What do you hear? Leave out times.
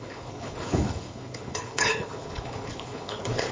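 Metal fork stirring a runny mix of eggs, curd and milk in a glass bowl: faint, irregular clinks of the fork against the glass, with wet stirring.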